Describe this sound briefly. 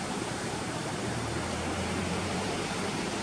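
The Sapta Koshi River in flood at danger level, its silt-laden water rushing and churning past the barrage piers in a steady, loud rush.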